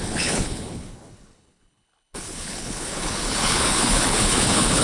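Ocean surf breaking and washing up the beach, with wind buffeting the microphone. The sound fades out to silence about two seconds in, then the surf wash comes back louder.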